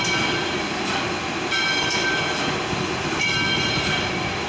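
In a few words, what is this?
locomotive bell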